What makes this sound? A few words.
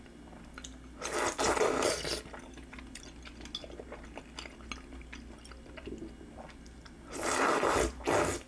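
noodle slurping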